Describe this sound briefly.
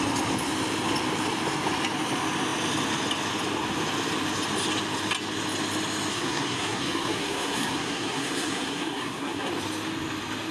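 Komatsu PC200 hydraulic excavator's diesel engine running under working load as the boom and bucket swing, with a steady whine held throughout.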